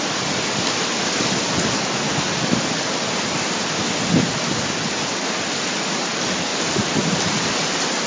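Hurricane-force wind and heavy rain making a steady rushing noise, with a few short, louder gusts; the strongest comes about four and a half seconds in.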